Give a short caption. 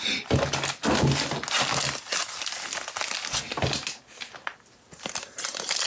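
Mosaic football card mega box being opened by hand: cardboard flaps and foil card packs rustling and crinkling.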